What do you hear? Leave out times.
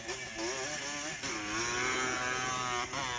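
Quad bike (ATV) engine running and revving.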